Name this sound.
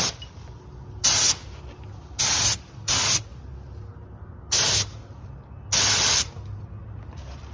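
spray gun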